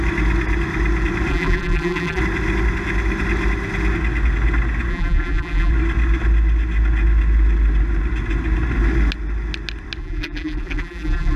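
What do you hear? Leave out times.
Rally car engine running hard under load, heard inside the cabin over steady tyre and road noise.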